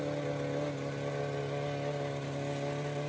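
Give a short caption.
Evolution 260cc seven-cylinder four-stroke radial gas engine swinging a wooden propeller on its post-rebuild test run.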